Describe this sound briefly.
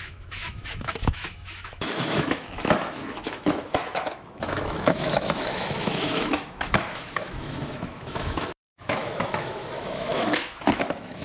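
Skateboard rolling on hard ground, with repeated sharp clacks and slaps of the board as tricks are popped and landed.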